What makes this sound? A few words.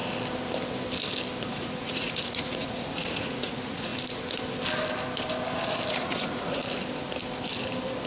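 scissors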